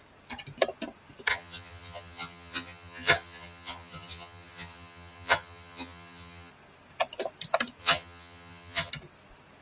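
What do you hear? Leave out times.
Typing on a computer keyboard.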